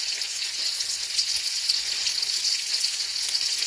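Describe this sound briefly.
Pork butt steaks in barbecue sauce frying on a hot Blackstone flat-top griddle: a steady sizzle, with a few faint clicks.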